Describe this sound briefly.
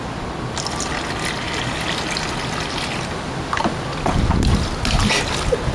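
Water trickling and splashing in a child's plastic water table as a plastic cup is dipped in and poured.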